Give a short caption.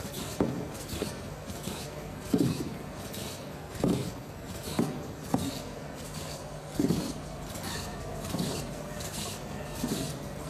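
Eraser wrapping machine running in steady cycles.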